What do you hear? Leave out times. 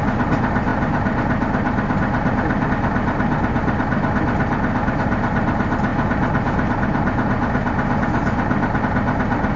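Hino Blue Ribbon City Hybrid bus's diesel engine running at a steady, unchanging pitch, heard from inside the passenger cabin: a low, even drone with no revving.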